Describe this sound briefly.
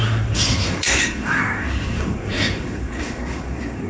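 Chrome shower arm being turned by hand into its wall fitting.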